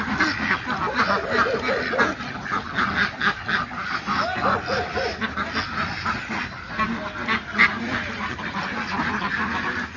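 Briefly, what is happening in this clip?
A large flock of white domestic ducks quacking continuously, many short calls overlapping into a steady chatter.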